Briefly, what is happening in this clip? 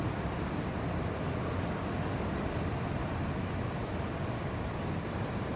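Steady rushing noise of ocean surf and breaking waves, mixed with wind on the microphone, even in level throughout.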